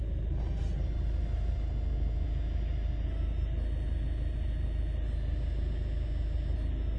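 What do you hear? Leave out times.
Steady low rumble of a car's engine and road noise heard from inside the cabin, with the car in slow stop-and-go traffic.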